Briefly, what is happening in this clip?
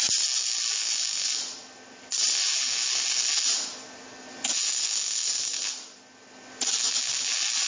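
MIG welder laying plug welds through the drilled spot-weld holes of a new steel radiator support.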